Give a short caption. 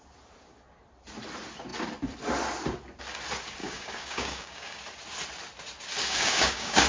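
A plastic shower curtain rustling as it is pulled out of a plastic tub and shaken open.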